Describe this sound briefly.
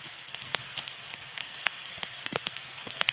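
Steady rain falling on foliage: an even hiss, with many separate drops ticking irregularly throughout.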